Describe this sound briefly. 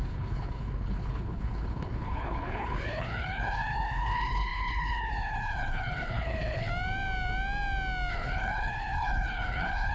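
1957 Csepel D352 fire truck's four-cylinder diesel engine running, growing louder, with a brief rise in engine pitch.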